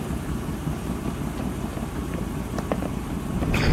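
Steady low engine rumble of an idling vehicle, with a brief hiss just before the end.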